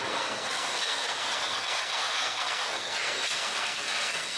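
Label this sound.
hand dryer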